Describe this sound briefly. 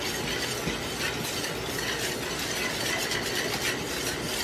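Whisk beating a liquid sauce in a pan: a steady, fast run of light clicks and scraping against the pan.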